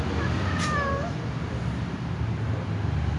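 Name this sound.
cat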